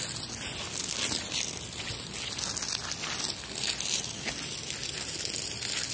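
Footsteps crunching and crackling on dry pine needles and grass, a few soft crunches at an uneven pace.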